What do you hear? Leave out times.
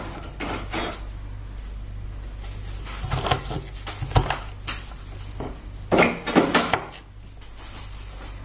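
Kitchen clatter: irregular knocks, clinks and scrapes of utensils and cookware being handled, over a steady low hum.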